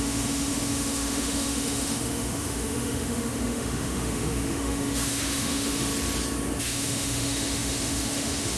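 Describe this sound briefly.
Weeke Vantech 480 CNC router's machinery running with a steady hum and a constant low tone.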